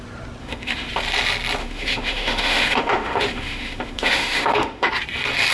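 Foam insulation scraped and crumbled out of a water heater's jacket with a metal tool: an irregular crunching scrape with a few sharper scrapes and knocks, the loudest a little before the end.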